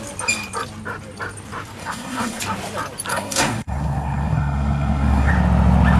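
Quick footsteps on dry dirt, about three to four a second, with a young Australian Shepherd's brief whines. About three and a half seconds in, these cut off and a steady low rumble takes over, growing louder, with a few faint short chirps.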